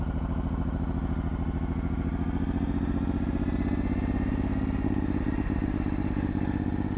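Suzuki Boulevard M109R's 1783 cc V-twin engine running at low, steady revs with an even pulsing beat, its pitch shifting slightly about five seconds in.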